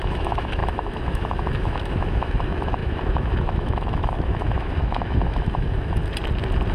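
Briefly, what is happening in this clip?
Wind buffeting the camera microphone as a Trek 4500 hardtail mountain bike speeds downhill on a gravel road, over a steady low rumble of the tyres on gravel, with many small rattles and clicks from stones and the shaking bike.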